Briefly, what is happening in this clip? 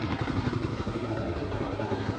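Motorcycle engine running at idle or just off idle, with a steady, even beat.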